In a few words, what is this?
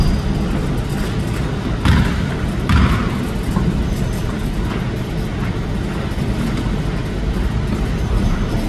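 basketball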